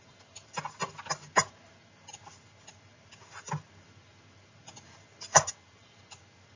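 Scattered light clicks and taps from sketching on a computer: a quick cluster about a second in, another tap near the middle and a sharper one about five and a half seconds in, over a faint steady hum.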